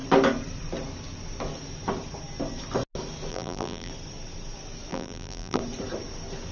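Wooden spatula stirring a thick, chunky chicken and bottle gourd curry in a metal pot, with irregular scrapes and knocks against the pot's side, the loudest a little under half a second in. The sound cuts out for a moment about halfway.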